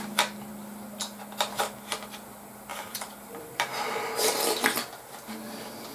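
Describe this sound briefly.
Udon noodles being slurped from an aluminium pot and chewed: about five loud slurps spread through, with smaller mouth and chopstick clicks and low held hums between.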